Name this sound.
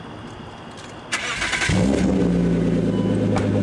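car exhaust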